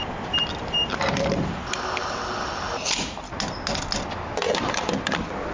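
Refuelling at a gas-station diesel pump: three short high beeps in the first second, then clunks and knocks as the fuel nozzle and pump are handled, over a steady low rumble.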